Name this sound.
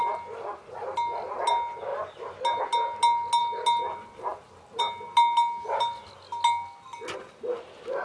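dog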